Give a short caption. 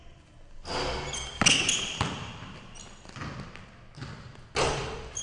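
Basketball being dribbled on a hardwood gym floor, a series of bounces, with sneakers squeaking on the floor in short high chirps several times.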